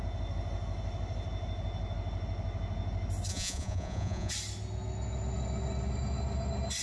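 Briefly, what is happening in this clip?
WDP4B diesel-electric locomotive, with its EMD 16-cylinder two-stroke engine, running under power as it pulls a passenger train out of the station.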